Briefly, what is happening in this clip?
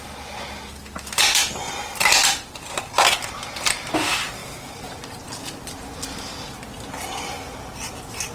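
Chicken shears cutting through a raw chicken's backbone and ribs: several sharp crunching snaps as the blades close through bone.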